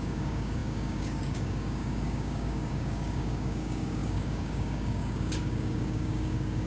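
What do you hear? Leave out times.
Steady mechanical drone and hum that holds an even level throughout, with a few faint clicks along the way.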